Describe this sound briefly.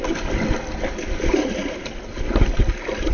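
Sea water sloshing and splashing around a large board afloat, with wind buffeting the microphone in uneven low rumbles and a few short knocks.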